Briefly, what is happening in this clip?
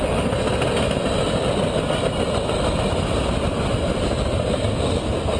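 Freight train cars rolling past close by, a steady loud rumble of steel wheels on the rails.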